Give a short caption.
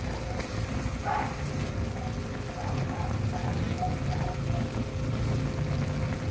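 Thick sauce bubbling in a pan of simmering chicken feet.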